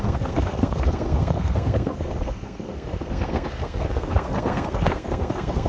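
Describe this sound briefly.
Wind buffeting the microphone in gusts, a heavy low rumble over a rushing noise.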